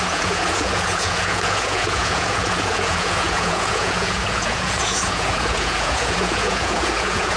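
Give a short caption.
Steady trickling and rushing of a small stream, with a few single sharp clicks over it.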